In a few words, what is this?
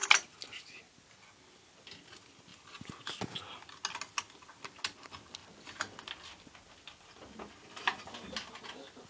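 wire connectors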